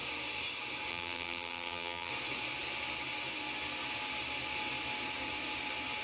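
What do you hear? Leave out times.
Table saw running steadily, its blade trimming a thin slice, about a blade's width, off the edge of a wooden piece. A steady high whine sits over the noise of the blade.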